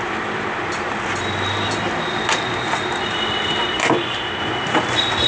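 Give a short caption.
Handling noise from a cast-iron sewing machine head being moved and set down inside its clear plastic bag.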